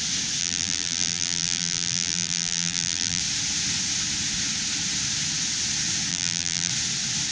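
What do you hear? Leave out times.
Waterfall pouring onto rock: a loud, steady, unbroken rush of water.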